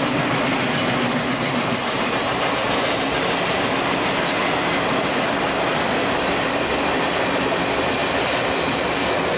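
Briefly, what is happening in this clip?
Train passing on the track.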